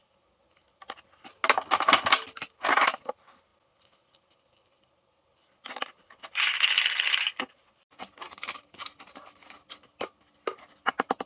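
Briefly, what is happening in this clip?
Plastic toy vending machines being played with: plastic toy coins dropping in and toy drinks and baskets clattering, in irregular bursts of clicks and rattles with short pauses between. A faint steady tone runs under much of it.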